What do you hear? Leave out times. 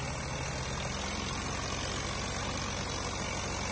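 Massey Ferguson 240 tractor's three-cylinder diesel engine running steadily under heavy load, pulling an overloaded sugarcane trolley.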